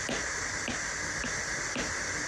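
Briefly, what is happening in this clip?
Apple Pencil tip tapping on an iPad's glass screen while painting: about a dozen light, irregularly spaced clicks.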